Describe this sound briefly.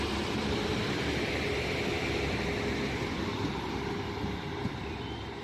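Class 150 Sprinter diesel multiple unit pulling away under power, its underfloor Cummins diesel engines running.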